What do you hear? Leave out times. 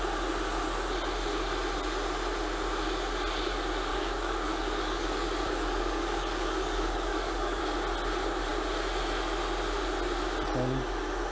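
Airbrush spraying weathering paint: a steady hiss of compressed air whose high end changes a few times, with a steady low hum underneath.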